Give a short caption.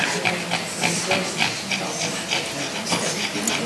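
Sounds from Pekingese dogs, with quiet murmured voices and scattered small knocks and rustles.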